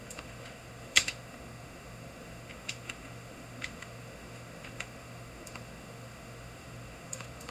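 Scattered clicks of a computer mouse and keyboard, about a dozen at irregular intervals, the loudest about a second in, over a steady low electrical hum.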